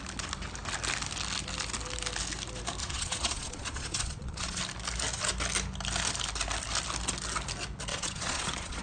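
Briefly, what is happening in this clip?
Aluminium foil crinkling on and off as foil-wrapped racks of ribs are opened, with cooking juices dripping and pouring from the foil into a stainless steel bowl.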